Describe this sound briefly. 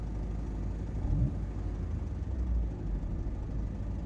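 Low steady hum of idling vehicle engines waiting at the closed crossing.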